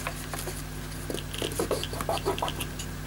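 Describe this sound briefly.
Small scattered clicks, taps and rustles of fingers handling a flat ribbon cable and pressing it down against a TV's main board and metal chassis, irregular and faint.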